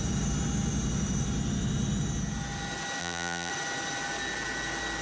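CH-47 Chinook tandem-rotor helicopter running: heavy rotor rumble under a steady turbine whine. About three seconds in the low rumble drops away, leaving the whine over a steady rushing noise.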